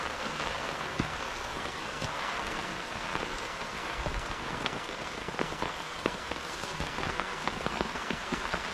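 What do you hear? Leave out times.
Heavy rain falling steadily on grass, leaves and wet ground, a dense even hiss dotted with many sharp individual drop hits.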